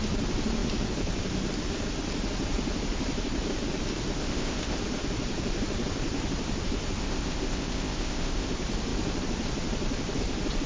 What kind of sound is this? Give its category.
Soundscapes > Nature